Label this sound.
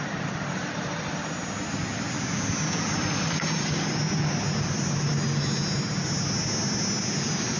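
insects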